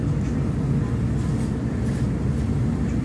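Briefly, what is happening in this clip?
Steady rumble of a moving South Shore Line electric commuter train heard from inside the passenger car, with faint passenger voices at times in the background.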